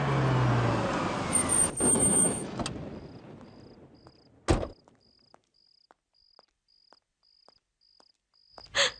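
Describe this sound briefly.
A police jeep's engine winds down in pitch as the jeep pulls up and stops, and its noise fades away.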